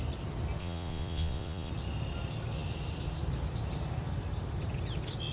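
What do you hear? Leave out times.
Several small birds chirping and trilling in short repeated phrases.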